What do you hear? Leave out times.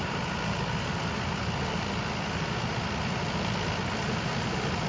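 Combine harvester running at work in wheat.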